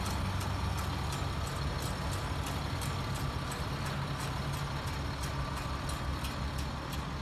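Diesel engine of a 2001 Freightliner work truck idling steadily, a low even hum with a light regular ticking, growing a little fainter toward the end.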